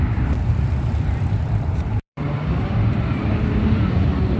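Outdoor ambience: a steady low rumble with faint distant voices, broken by a brief dropout to silence about two seconds in.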